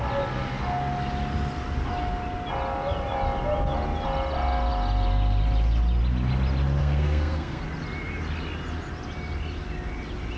via Marzorati, Nerviano (Milan), campane, traffico e uccelli dietro al municipio
Campane, traffico, uccelli nel parco dietro al Municipio